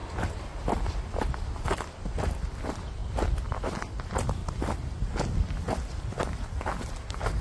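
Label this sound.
footsteps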